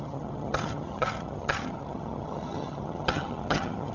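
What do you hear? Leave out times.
A trade knife being knocked down through a stick of wood to split it.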